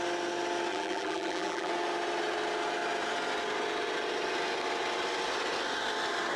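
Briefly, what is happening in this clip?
Coal-mine roadheader running: a loud, steady machine hum with several held tones under a dense hiss.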